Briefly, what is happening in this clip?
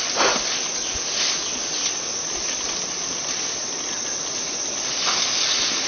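Steady high-pitched drone of an insect chorus, unbroken throughout, with a few short faint bird calls and brief rustles over it.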